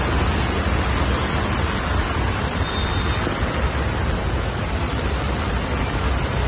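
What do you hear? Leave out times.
Heavy rain pouring steadily on a flooded road, with cars driving through the standing water.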